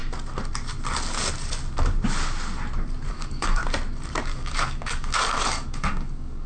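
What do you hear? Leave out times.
Hockey card packs being torn open, their wrappers crinkling and rustling in irregular bursts as the cardboard box and packs are handled.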